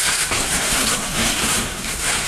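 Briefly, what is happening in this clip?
Paper towel rubbing and wiping in uneven strokes across the finished top of an old Guild acoustic guitar, clearing off excess thin super glue.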